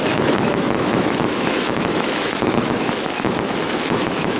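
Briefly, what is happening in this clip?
Shower of burning sparks crackling and fizzing, a steady dense run of sharp little pops.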